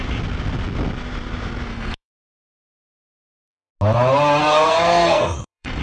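Yamaha R6 inline-four running at speed under steady wind rush. About halfway through the sound cuts out for roughly two seconds, then the engine comes back loud, revving hard and rising in pitch as it accelerates. After a brief dropout the steady riding sound returns.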